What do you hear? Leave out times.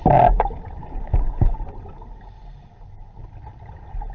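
Muffled underwater sound picked up inside a camera housing: a steady low hum and rumble, broken by a few short bursts.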